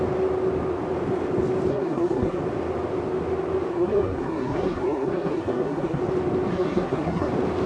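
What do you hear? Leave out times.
Wind buffeting the camcorder microphone in uneven gusts.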